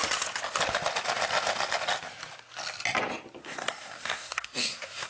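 Plastic courier mailer crinkling and rustling as it is pulled apart and emptied, with small boxes knocking onto a tabletop.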